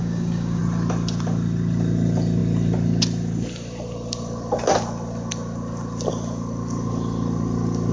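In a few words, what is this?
motor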